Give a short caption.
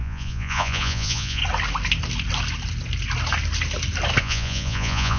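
Water scooped by hand from a plastic tub and splashed over a monkey being bathed.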